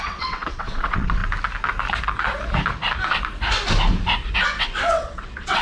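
Maltese dog panting and giving short whines in eager impatience, the sign of a dog worked up about being left out of a walk, with fabric rustling as dog clothes are pulled on.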